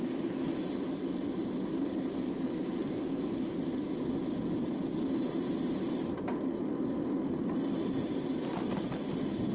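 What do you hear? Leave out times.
Steady rumble of wind and road noise from a bicycle being ridden.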